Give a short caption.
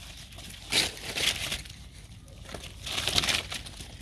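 Dry fallen leaves rustling and crunching in scattered short bursts as they are stepped on and disturbed.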